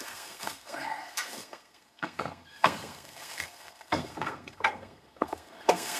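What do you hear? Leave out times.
Irregular metal clanks and knocks of a lug wrench and jack being handled at a tractor's rear wheel, with footsteps rustling through dry leaf litter.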